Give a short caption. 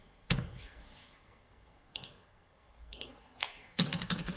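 Computer keyboard typing.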